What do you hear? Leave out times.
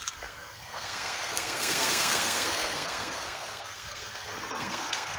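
Small waves washing in over a rocky, cobbled shore.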